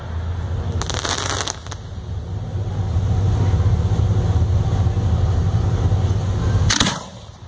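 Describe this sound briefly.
Ground-launched fireworks.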